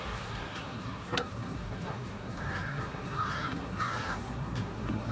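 Harsh bird calls, cawing several times in a series from about two seconds in, over the low hum of a car driving slowly. A single sharp click comes about a second in.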